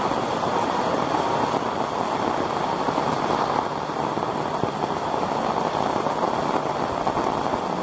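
Heavy rain falling steadily, an even hiss of drops with no letup.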